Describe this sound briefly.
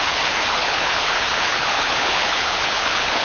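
Rocky mountain river rapids rushing.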